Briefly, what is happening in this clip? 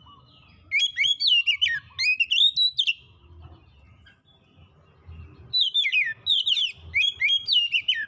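Oriental magpie-robin (kacer) singing.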